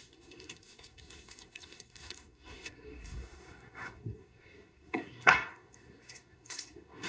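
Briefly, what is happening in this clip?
Scattered light clicks, taps and soft knocks of hands preparing food at a wooden table: pressing a salad on aluminium foil and picking kiwi slices off a wooden cutting board.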